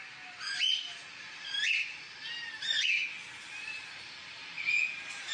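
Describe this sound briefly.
Cockatiels chirping: short, sharp calls repeated in quick runs with brief pauses.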